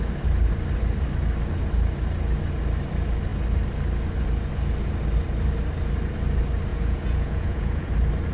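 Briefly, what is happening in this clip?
Steady low rumble of motor vehicles heard from inside a stopped car, as a motorcade of SUVs, pickups and vans drives past.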